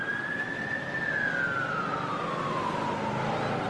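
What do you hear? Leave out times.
Fire truck siren wailing, each cycle rising quickly and falling slowly, repeated over and over.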